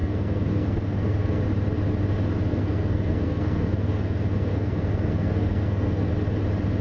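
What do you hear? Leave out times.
Tecnam P92 light aircraft's Rotax 912 flat-four engine and propeller running at steady power in flight, a loud, unchanging drone with a deep hum.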